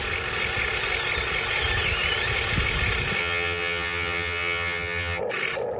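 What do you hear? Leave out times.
Diecast Masters 1:20 CAT 330D L radio-controlled excavator running, with a steady engine-like drone while its boom and bucket move through a dig in gravel.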